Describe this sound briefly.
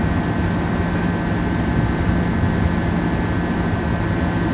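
British Rail Class 73 electro-diesel locomotive standing with its machinery running: a steady drone under a high whine.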